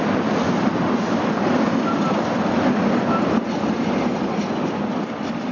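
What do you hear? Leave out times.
Narrow-gauge steam locomotive working a train, its exhaust beating in a steady rhythm.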